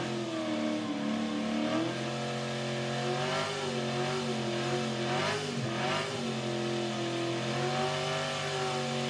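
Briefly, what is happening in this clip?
Race car's engine revving hard through a long burnout, held high with its pitch wavering up and down as the throttle is worked, while the rear tyre spins and smokes on the pavement.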